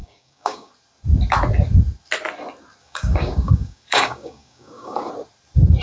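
A bare hand kneading and squeezing thick rice-flour batter in a stainless steel bowl: three deep, wet pushes roughly a second or more apart, with a few light clicks in between.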